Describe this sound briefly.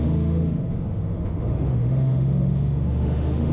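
Semi truck's diesel engine heard from inside the cab, pulling away and accelerating up through the gears.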